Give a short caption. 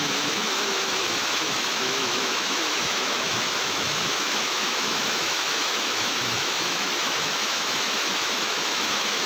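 Fast-flowing, silt-laden mountain river rushing over a rocky bed: a steady, unbroken rush of water.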